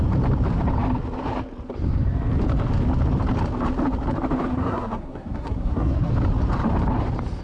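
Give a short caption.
Wind rushing over the camera microphone and knobbly tyres rolling over a dirt and gravel trail as a mountain bike rides fast downhill. The loud rushing noise drops briefly several times.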